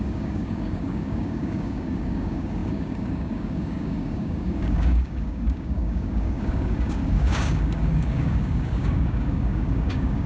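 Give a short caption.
Airbus A320 cabin noise on final approach: a steady low rumble of engines and airflow.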